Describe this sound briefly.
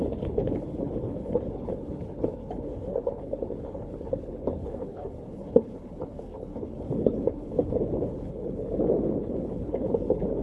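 Nissan Qashqai J11 driving over a loose gravel and rock dirt track: a steady low rumble of tyres and body, with many sharp ticks and clicks of stones crunching and flicking under the wheels.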